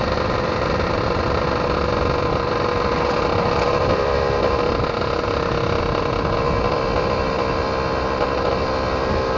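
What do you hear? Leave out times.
Yamaha F1ZR's single-cylinder two-stroke engine running steadily while the motorcycle is ridden along, heard from on the bike.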